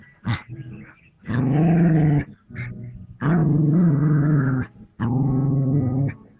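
Dog growling at a cobra in a series of drawn-out, rough growls, each about a second long, with brief sharp sounds in the gaps between them.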